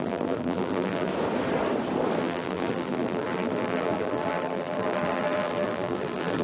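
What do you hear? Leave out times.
Wind buffeting the microphone over small waves lapping at the water's edge, as a steady rushing noise that swells a little now and then.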